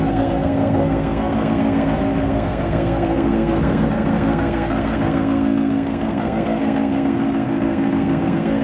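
A truck engine idling steadily, with a constant hum, cutting out for a moment near the end.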